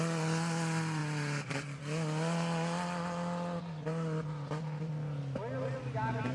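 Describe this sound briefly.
Engines of compact pickup trucks racing on a dirt track, their pitch climbing as they accelerate and dropping as they back off for the turns, with several long pulls.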